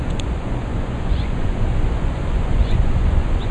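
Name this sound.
wind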